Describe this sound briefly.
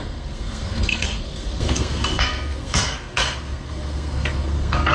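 Hand hammer striking red-hot iron on a steel anvil.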